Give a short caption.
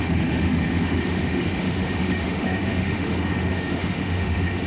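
Freight train led by a Union Pacific AC6000 diesel locomotive rolling past at slow restricted speed into the yard. The locomotive's steady low drone runs under a steady high wheel squeal, with a few sharp clicks of wheels over rail joints.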